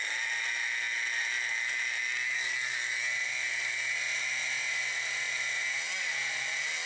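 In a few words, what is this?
RC nitro engine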